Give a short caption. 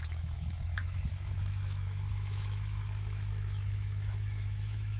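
Fishing net mesh and wet weeds and leaves rustling and crackling as they are picked apart by hand.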